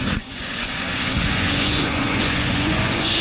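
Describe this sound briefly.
Jet ski engine running at speed, its steady drone stepping up and down in pitch a few times, over the rush of water spray and wind on the microphone.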